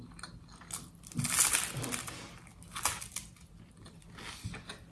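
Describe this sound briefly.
Close-miked eating sounds: bites into crunchy toasted garlic bread and chewing, in irregular short bursts, with a fork clinking against the plate.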